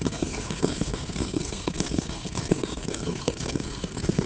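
Steel ladle stirring sugar syrup in a steel pot as gram flour is sprinkled in: a dense, irregular run of soft low knocks and swishes over a faint hiss.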